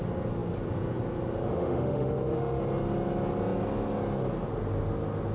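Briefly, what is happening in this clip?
Cabin sound of a 2010 Ford Flex's twin-turbo 3.5-litre EcoBoost V6 pulling out of a turn.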